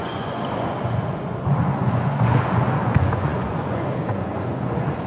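Basketball game in a large hall: the ball bouncing on the court and short high sneaker squeaks over a steady din of voices, with a sharp knock about two and a half seconds in.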